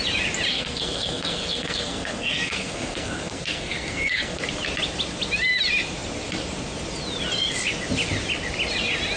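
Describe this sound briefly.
Several songbirds chirping and calling, with rapid trills at intervals, over a faint steady background noise.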